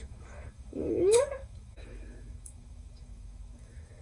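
A Shetland sheepdog gives one short call that rises in pitch, about a second in.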